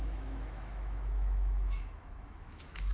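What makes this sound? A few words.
hand tool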